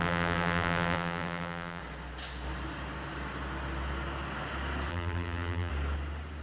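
Steady jet aircraft noise: a constant drone with a low hum underneath and a deeper rumble that swells a little past the middle, with a few faint clicks.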